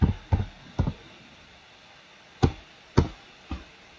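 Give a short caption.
Typing on a computer keyboard.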